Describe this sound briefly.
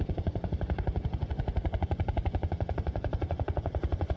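Bell UH-1 Huey helicopter coming in to a low hover, its two-bladed main rotor beating in a rapid, steady chop over its turbine engine.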